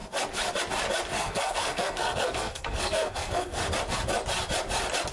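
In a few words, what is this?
handsaw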